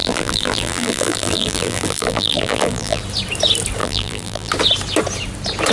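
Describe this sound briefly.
Plastic toy trucks being handled: many sharp clicks and knocks of plastic parts.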